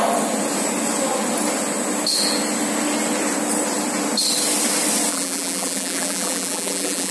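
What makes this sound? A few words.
packing machinery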